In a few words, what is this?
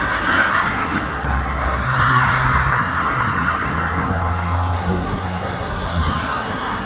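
jet engine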